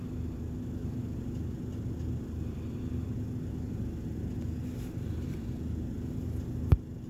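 Steady low background rumble with a faint hum, broken by a single sharp knock about six and a half seconds in.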